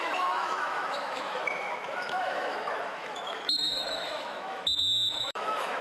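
Echoing sports-hall sound of a youth futsal game: players' voices and shouts, and the ball bouncing and being kicked on the hard court. A referee's whistle sounds twice, a short blast nearly three and a half seconds in and a longer half-second blast about a second later, which cuts off abruptly.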